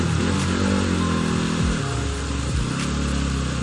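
Bajaj Pulsar NS200's single-cylinder engine running as the motorcycle is ridden, its pitch rising and falling with the throttle.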